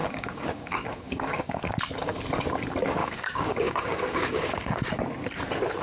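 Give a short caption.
Close-up eating sounds of watermelon chunks and konjac jelly: wet slurps, smacks and juicy chewing, a dense uneven run of small clicks with no pauses for talk.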